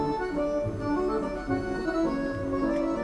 Anykščiai, Lithuania, train station
waiting for a tourists train
31 August 2014, 10:50